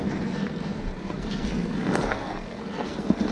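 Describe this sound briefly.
Mountain bike rolling over a leaf-strewn dirt trail: tyre noise over the dry leaves and dirt.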